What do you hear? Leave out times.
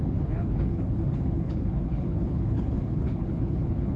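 Steady low roar of a Boeing 737-700 in flight, heard from inside the passenger cabin: airflow and CFM56-7B engine noise, unchanging throughout.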